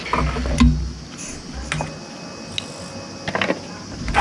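Scattered small clicks and handling noise as a motorcycle rider adjusts his helmet and gear, with one sharp click about half a second in. A low rumble fades out about a second in.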